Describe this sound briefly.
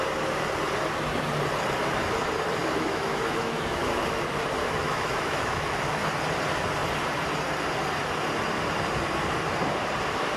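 John Deere loader tractor's 4.5-litre four-cylinder diesel engine running steadily as the tractor drives slowly along.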